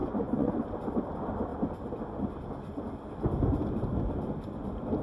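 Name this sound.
thunder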